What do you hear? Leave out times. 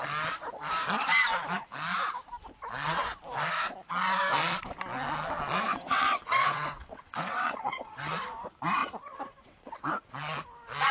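Domestic geese honking repeatedly, call after call with only short gaps.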